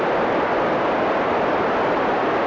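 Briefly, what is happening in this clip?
Steady, loud hiss of an FM radio receiver with its squelch open, picking up no signal in the gap between the space station's voice transmissions.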